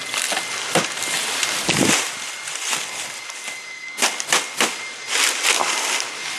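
Sharp hammer blows nailing palm-frond thatch onto a wooden tiki-hut frame: single strikes about a half and one and a half seconds in, then three quick strikes a little past halfway.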